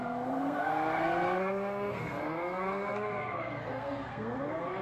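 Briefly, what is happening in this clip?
BMW M3 drift car's engine revving hard up and down again and again.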